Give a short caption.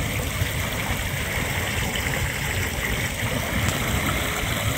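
Wind buffeting the microphone outdoors: a steady low rumble with a faint hiss above it.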